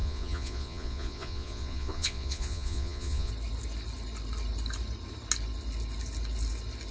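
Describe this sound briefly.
Close-miked eating sounds: soft, wet clicks and squishes of chewing.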